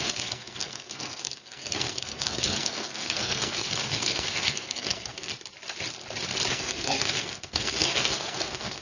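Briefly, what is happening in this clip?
Clear plastic wrapping, stuck down with sticky tape, crinkling and rustling in fits and starts as it is pulled off a package by hand.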